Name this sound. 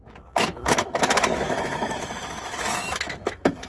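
impact wrench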